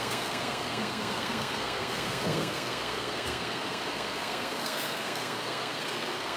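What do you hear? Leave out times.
A steady, even hiss of background noise.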